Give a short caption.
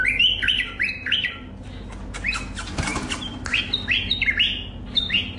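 White-eared bulbul (Iraqi bulbul) singing.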